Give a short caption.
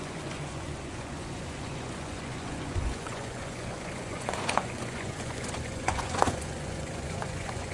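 Steady outdoor hiss of water.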